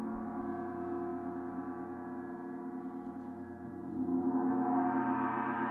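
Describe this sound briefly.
Oetken Sedna 28-inch planetary gong played with soft-headed mallets: a sustained, shimmering wash of many overlapping ringing tones.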